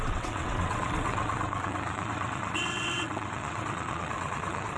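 Tractor's diesel engine running steadily, heard from aboard the moving tractor. A brief high tone sounds about three seconds in.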